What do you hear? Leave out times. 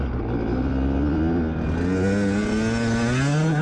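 Off-road dirt bike engine, heard close on the bike, ridden on snow: its pitch wavers.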